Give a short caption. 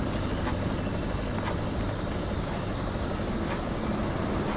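A steady low background rumble with a few faint, scattered ticks.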